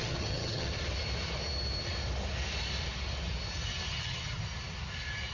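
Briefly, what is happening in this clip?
A CPKC freight train rolling past, a steady rumble with thin high wheel squeals.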